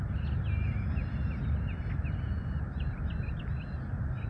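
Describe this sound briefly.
Outdoor dawn ambience: many birds chirping and calling throughout, over a steady low rumble.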